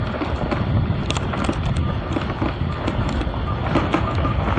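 Motorbike riding along a rough gravel track: a steady rumble and wind noise on the microphone, with small stones clicking and crunching under the tyres.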